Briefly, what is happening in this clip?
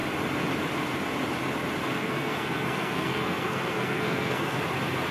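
Swaraj 8100 combine harvester's diesel engine running steadily at idle.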